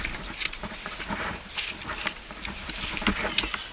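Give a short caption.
Irregular scrapes and taps from a climber moving up a granite hand-and-fist crack: crack-gloved hands jamming and shoes rubbing on the rock.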